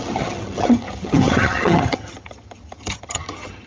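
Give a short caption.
A Toyota car's door being opened and shut as someone gets in: a run of clicks and knocks from the handle, latch and seat.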